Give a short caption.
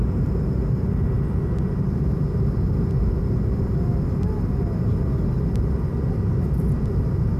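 Steady cabin noise inside an Airbus A220-300 on approach: a dense low rumble of airflow and its Pratt & Whitney PW1500G geared turbofan engines.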